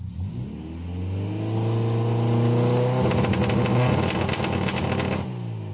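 Honda Civic EK9's four-cylinder VTEC engine revved in place: the pitch climbs over the first three seconds, holds high and turns rough and choppy for about two seconds, then falls back toward idle near the end.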